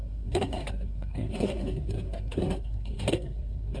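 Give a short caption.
Jeep engine running steadily with a low drone.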